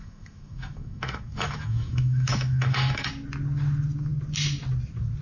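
Metal tools and clutch parts clicking and clinking on the bench, with a few sharp metallic clacks, over a low steady hum that shifts pitch once midway.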